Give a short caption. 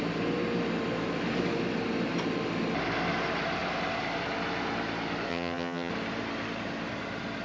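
MacDon self-propelled swather's diesel engine running steadily, heard from inside the cab along with a steady fan hum.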